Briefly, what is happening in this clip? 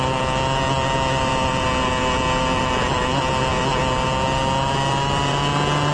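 A 125 cc two-stroke TaG kart engine heard from on board, pulling up through the revs in one long slow rise.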